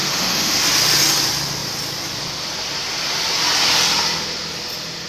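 Honda Vario 125 scooter's single-cylinder engine running, revved up twice so that it swells and eases off, once about half a second in and again about three and a half seconds in.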